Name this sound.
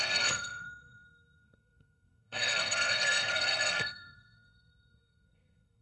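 telephone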